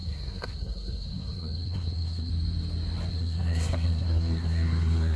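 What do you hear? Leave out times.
Cricket trilling steadily on one high pitch.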